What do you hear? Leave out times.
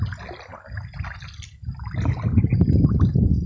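Water splashing and dripping as a fishing net is hauled by hand out of a river into a small boat, over a low, uneven rumble.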